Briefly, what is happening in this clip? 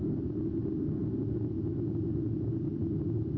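Cabin noise of a Boeing 737-700 taking off.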